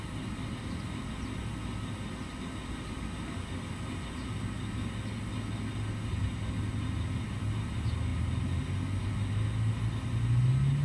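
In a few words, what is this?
motor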